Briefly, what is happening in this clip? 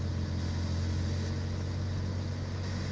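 A Cessna 206's six-cylinder piston engine and propeller droning steadily, heard from inside the cabin during the landing approach and touchdown.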